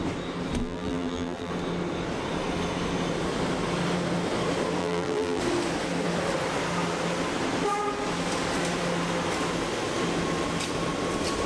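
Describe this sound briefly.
Five-car Kawasaki R211A subway train running past along the platform.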